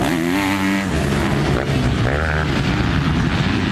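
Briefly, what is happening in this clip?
Sidecarcross outfit engines revving hard on the track, the pitch rising and falling again and again as the throttle opens and closes.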